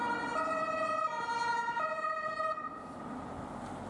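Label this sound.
ambulance siren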